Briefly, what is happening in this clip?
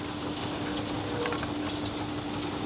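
Industrial wide-belt sanding machine running with a steady hum and low rumble as an end-grain cutting board is fed through on its conveyor belt.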